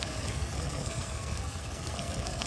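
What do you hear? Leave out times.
Chicken curry simmering in a clay pot on a gas stove: a steady bubbling, sizzling hiss over a low, even rumble.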